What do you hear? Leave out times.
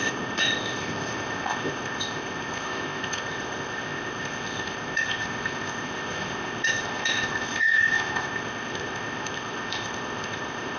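A plastic fork knocking and scraping against a glass bowl while turning marinated chicken pieces: scattered sharp clinks.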